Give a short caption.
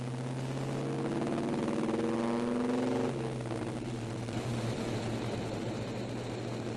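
1970 Chevelle SS 396's big-block V8 running while the car is driven.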